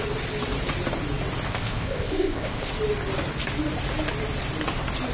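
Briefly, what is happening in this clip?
Steady rain falling on garden foliage, a continuous hiss with irregular sharp taps of single drops landing close by.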